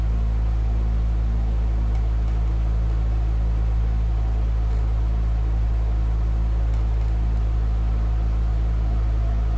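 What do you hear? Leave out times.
A steady low drone of several held low tones, unchanging throughout, with a few faint ticks now and then.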